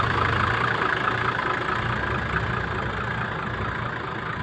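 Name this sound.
truck engine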